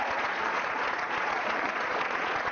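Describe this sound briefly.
Audience and cast applauding, a dense steady clapping.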